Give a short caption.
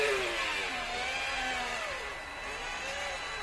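Electric drive motor and gearbox of a 1:14-scale RC dump truck whining as it drives, the pitch rising and falling with the throttle.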